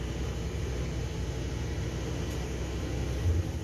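Scania bus heard from the passenger saloon while under way: a steady low engine drone with road and body noise, with a brief louder low thump about three and a half seconds in.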